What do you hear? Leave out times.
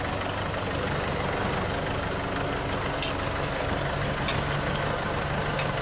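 Diesel engines of Kubota M6040 tractors running steadily while the tractors work disc ploughs through the field, with a few clicks.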